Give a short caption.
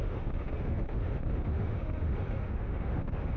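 Heavy wind rumble on the microphone of a camera riding on a moving motorcycle, mixed with engine and road noise. Loud and steady throughout.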